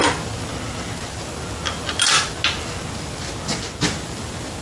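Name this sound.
bolts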